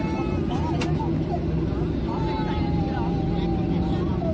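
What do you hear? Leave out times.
Airliner cabin noise while taxiing after landing: a steady low rumble of the jet engines and the roll, with passengers chatting in the background.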